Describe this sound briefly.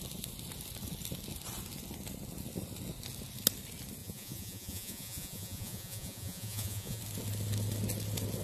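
Dry-aged Wagyu ribeye sizzling over a wood fire: a steady hiss of fat cooking, with the fire's scattered crackles and one sharp pop.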